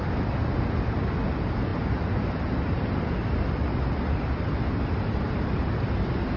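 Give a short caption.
River water rushing over rapids: a steady, unbroken rush of water.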